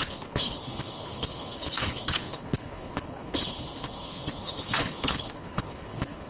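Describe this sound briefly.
Orion pulse-arc dental welder firing repeated spot pulses into a metal dental bridge to warp it: a series of sharp snaps, several in quick pairs, with a high steady tone that comes and goes between them.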